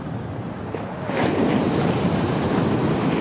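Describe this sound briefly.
Ocean shorebreak waves breaking and washing up the sand, with wind on the microphone.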